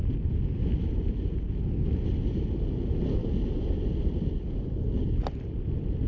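Wind rushing over the camera microphone with the rumble of mountain-bike tyres rolling down a gravel trail. A single sharp click comes about five and a half seconds in.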